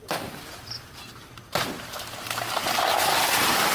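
Two sharp chopping blows into a banana plant's soft trunk, about a second and a half apart, then a rising rush of tearing stem and leaves as the cut plant falls, loudest near the end.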